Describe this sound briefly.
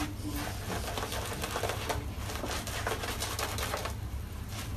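Boar-bristle shaving brush scrubbing and swirling shaving lather on a stubbled face, a steady wet crackling with a few short breaks as the brush is lifted and moved.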